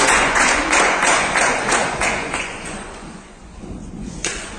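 Rhythmic clapping, about three claps a second, echoing in a large hall and dying away after about three seconds. A few sharp taps follow near the end.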